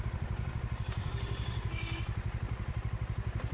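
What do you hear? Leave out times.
Bajaj Dominar 400's single-cylinder engine idling at standstill, a rapid, even beat heard from the saddle.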